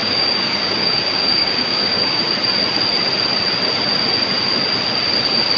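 Steady rushing of river water, with a steady high-pitched whine running over it.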